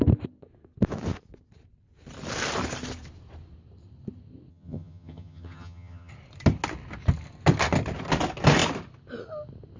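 A series of thumps and knocks from things being moved and handled: a loud thump at the start, another knock about a second later, a burst of rustling, then a cluster of clattering knocks near the end.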